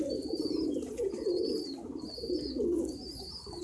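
Domestic pigeons cooing: low, wavering calls that rise and fall without a break.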